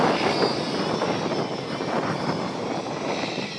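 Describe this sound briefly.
Wind buffeting the microphone in strong gusts, over the thin whine of a large radio-controlled helicopter flying aerobatics, its pitch wavering up and down.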